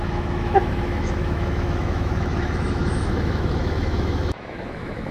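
Land Rover Discovery 3's 2.7-litre TDV6 diesel running steadily under way, heard from inside the cab as an even low rumble with a faint steady hum. The sound cuts off sharply about four and a half seconds in.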